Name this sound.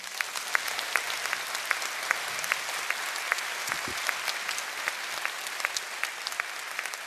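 audience applause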